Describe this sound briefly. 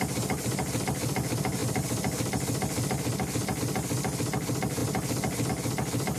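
Steam engine of the steam launch Victoria running steadily: a fast, even mechanical beat over a constant hiss.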